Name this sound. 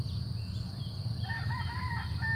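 rooster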